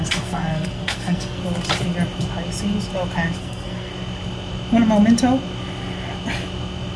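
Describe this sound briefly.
A tarot deck being shuffled by hand, with sharp clicks of cards now and then, and a woman's low murmuring voice.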